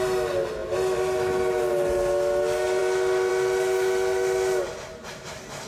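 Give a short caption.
Steam locomotive whistle blowing one long blast of several notes at once.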